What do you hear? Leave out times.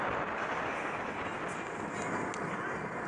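Steady road and wind noise of a car driving at highway speed, heard from inside the cabin.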